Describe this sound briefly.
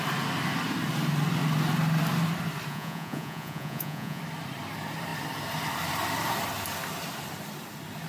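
Passing road traffic.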